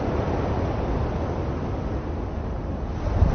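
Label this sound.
ocean surf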